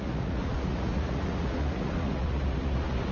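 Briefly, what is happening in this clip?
Gljúfrabúi waterfall heard close up from inside its narrow rock gorge: a loud, steady rush of plunging water and spray.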